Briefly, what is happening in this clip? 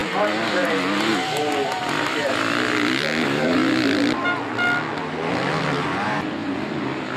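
Enduro motorcycle engines revving hard, their pitch rising and falling continually with the throttle.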